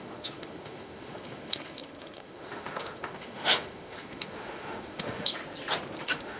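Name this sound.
hand tools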